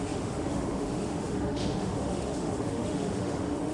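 Steady rain, an even hiss with single drops striking close by, two of them standing out a little under two seconds in and again near the end.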